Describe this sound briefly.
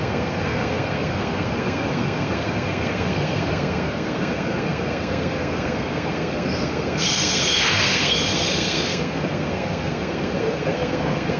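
Steady engine and road rumble inside a city transit bus, with a faint steady high whine.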